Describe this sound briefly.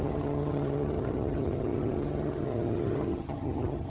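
Tuk-tuk engine running steadily, heard from on board while riding.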